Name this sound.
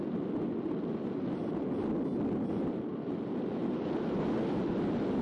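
wind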